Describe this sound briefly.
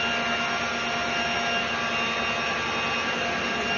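Trolley fire extinguisher filling machine running steadily through a fill cycle: a steady mechanical whine with several held tones.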